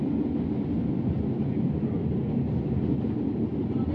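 R68A subway car heard from inside while running along the track: a steady, loud low rumble of wheels and running gear.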